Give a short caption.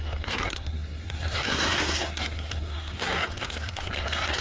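Plastic fish weigh-in bag crinkling and rustling as it is handled and set on the scale tray, with scattered light knocks, over a steady low hum.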